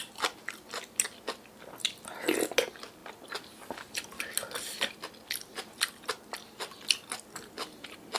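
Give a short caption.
Close-miked chewing and crunching of yeolmu kimchi bibimbap, with many quick crisp clicks from the crunchy young radish kimchi. A spoon scrapes and clinks in the wooden bowl and the stew pot, and a few louder mouth sounds stand out.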